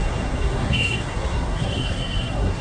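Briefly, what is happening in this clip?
Street ambience of road traffic.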